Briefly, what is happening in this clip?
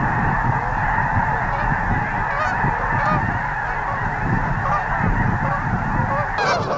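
Large flocks of geese honking, a dense chorus of overlapping calls.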